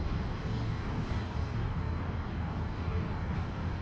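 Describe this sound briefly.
Union Pacific freight train of container cars rolling past close by, a steady loud rumble and clatter of wheels on rail.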